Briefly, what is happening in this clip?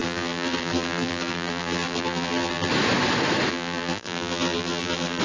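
Muddy floodwater in a swollen stream pouring over a low stepped drop and churning below it: a steady, loud rushing, cut for an instant a few times.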